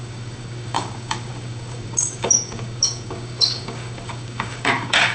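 Small screws on an XP Deus metal-detector remote being half-tightened with a small screwdriver: about eight sharp little metallic ticks and clicks, a few with a brief high ring, and a short scrape near the end.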